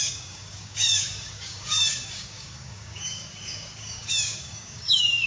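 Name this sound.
animal call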